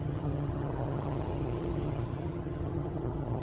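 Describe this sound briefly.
Road traffic passing close by in the next lane, several vehicles swelling up and fading away in turn, over steady wind rush and a low steady hum heard from a bicycle moving at about 20 mph.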